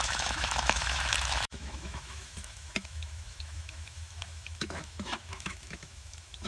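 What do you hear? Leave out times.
Chicken pieces frying in hot oil in a steel kadhai, a dense crackling sizzle.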